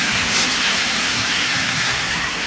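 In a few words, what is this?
fire truck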